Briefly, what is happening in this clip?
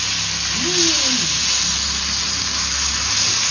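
Spice-coated sardines sizzling steadily as they shallow-fry in oil in a metal pan, with the occasional scrape of a perforated metal spatula turning them.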